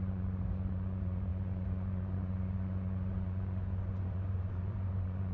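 Steady engine drone and road noise inside a Chevrolet Corsa's cabin, cruising at an even speed. The hum holds one low pitch throughout.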